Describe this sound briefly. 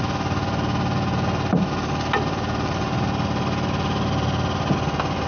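An engine running steadily on a fishing boat.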